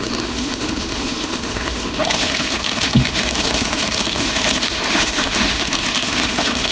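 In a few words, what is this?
simmering stew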